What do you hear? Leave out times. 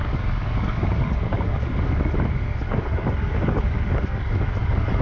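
Motorcycle running steadily at road speed, with a heavy, steady wind rumble over the microphone of the camera riding on the bike.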